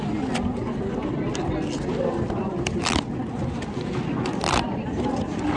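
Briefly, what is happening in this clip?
Paper pull-tab tickets being torn open by hand.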